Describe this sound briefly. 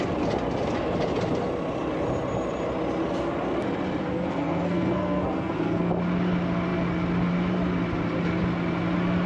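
Engine of a feed mixer truck running steadily as it drives along the feed bunk.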